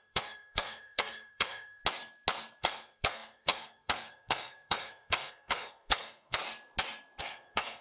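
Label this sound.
hammer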